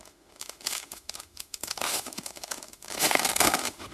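Foil wrapper of a Topps Chrome Update baseball card pack being crinkled and torn open by hand. The crackling starts about half a second in and is loudest in a long rip from about three seconds to nearly four.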